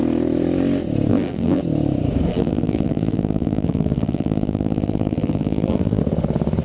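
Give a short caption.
Husqvarna enduro bike's single-cylinder four-stroke engine running at low, changing revs while ridden along rough singletrack, its pitch rising and falling with the throttle. A few short knocks from the bike over rough ground.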